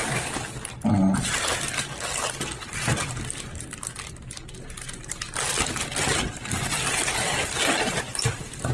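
Plastic packaging crinkling and rustling in irregular bursts as a courier mailer and a zip-lock bag holding a wiring harness are opened and handled.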